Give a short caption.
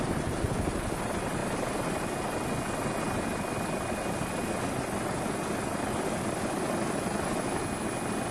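Coast Guard rescue helicopter heard from aboard.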